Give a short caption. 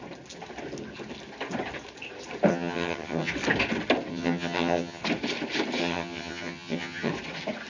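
Film sound of the inside of an old windmill: its wooden works clatter and knock in many quick, irregular clicks over a steady hiss.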